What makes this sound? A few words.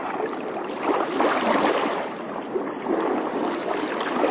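water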